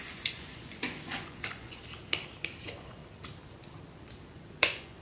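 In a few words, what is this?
chewing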